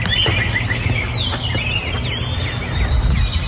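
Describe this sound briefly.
Songbirds chirping and trilling over a low wind rumble on the microphone, with a few sharp thuds of a soccer ball being kicked and headed.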